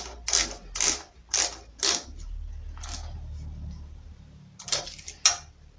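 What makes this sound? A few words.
ratchet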